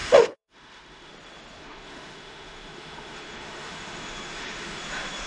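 Steady rushing outdoor background noise that fades in after a brief cut and grows louder over a few seconds, with a faint steady high tone running through it.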